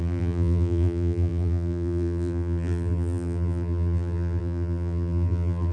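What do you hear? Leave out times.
A line of tuned cars, Subaru Imprezas among them, driving slowly past one after another, their engines and exhausts making a steady low rumble that swells as each car goes by.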